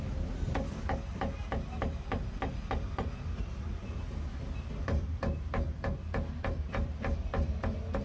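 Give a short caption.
Steel meat cleaver chopping pork belly on a round wooden chopping block.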